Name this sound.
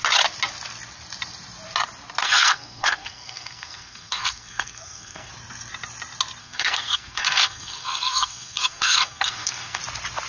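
frying pan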